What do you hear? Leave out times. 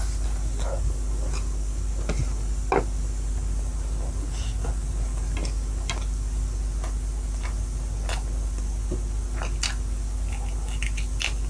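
Close-miked eating sounds: a person chewing and biting mouthfuls of rice and pork, with irregular wet mouth clicks and smacks scattered throughout and a low steady hum underneath.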